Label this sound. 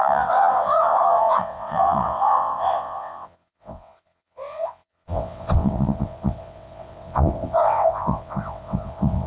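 laughter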